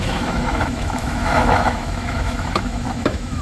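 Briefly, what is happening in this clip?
A vehicle engine running with a steady low rumble.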